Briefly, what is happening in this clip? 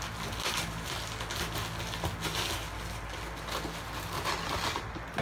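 Scissors snipping at taped bubble-wrap packaging.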